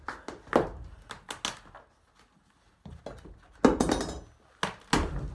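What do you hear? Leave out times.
A sneaker being cut and torn apart with a kitchen knife: irregular rasping rips and scrapes of the upper and sole, with sharp knocks and thuds against the floor.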